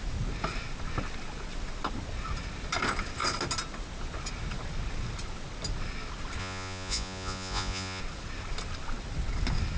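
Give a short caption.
Scattered clicks, ticks and light knocks of spearfishing gear being handled on a boat deck.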